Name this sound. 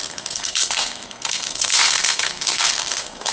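foil wrapper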